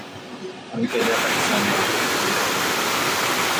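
Rain-swollen mountain stream rushing and cascading over boulders, a steady roar of water that becomes much louder about half a second in.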